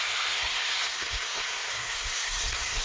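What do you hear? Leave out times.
Water from a thin waterfall splashing down a rock face.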